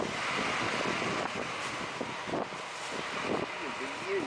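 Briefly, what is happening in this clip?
Street traffic ambience.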